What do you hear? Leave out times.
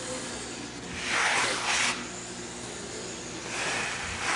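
Pencil strokes scratching across taut, pre-shrunk aircraft fabric while a glue reference line is marked.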